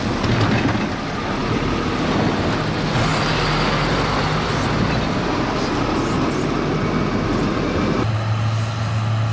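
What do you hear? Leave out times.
Hidromek motor grader's diesel engine working hard, with a loud, rough scraping noise as it works the loose chippings.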